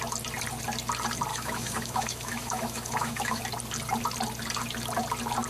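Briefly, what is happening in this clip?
Small tabletop fountain running: thin water jets falling into its basin in a continuous trickle and patter of drops, over a steady low hum.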